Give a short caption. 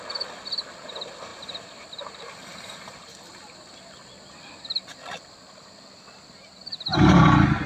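Small birds chirping in short high bursts over a quiet riverside background.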